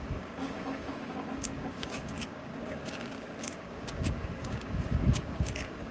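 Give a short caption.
Clear plastic sleeves and VCD cases crinkling and clicking as they are handled and shuffled.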